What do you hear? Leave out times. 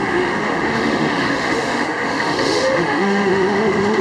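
Dirt bike engines revving on a motocross track, their pitch rising and falling again and again as the riders open and close the throttle.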